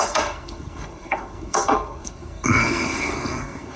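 Sharp clicks from a laptop, mostly in quick pairs: two just after the start and two more a little before the two-second mark. Then comes a louder sudden knock at about the middle, with a hiss trailing off over about a second.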